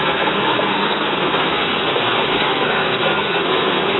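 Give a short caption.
Heavy diesel truck (a DAF tractor unit pulling a silo tanker) driving at speed, heard from a microphone on top of the tank, with wind and road noise. The engine tones shift and glide in pitch as it pulls through the gears.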